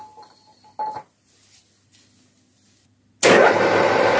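A few light metallic clinks with a short ring as a tapered steel arbor is fitted into the lathe spindle. About three seconds in, the lathe's loud steady running noise cuts in abruptly.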